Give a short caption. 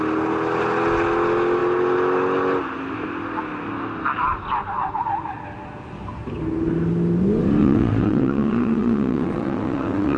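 Mercedes-Benz SL500 (R129) with its M119 V8 being driven hard in slides, the engine's pitch climbing and dropping as the revs rise and fall, with tyres squealing. The sound cuts off abruptly a few times.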